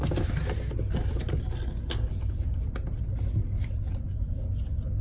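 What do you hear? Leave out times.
Paper banknotes rustling and plastic binder pocket pages being handled and turned.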